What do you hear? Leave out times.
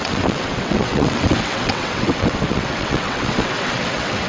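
Big, sloppy storm surf breaking and washing in around wooden pier pilings, a steady rush of foaming water.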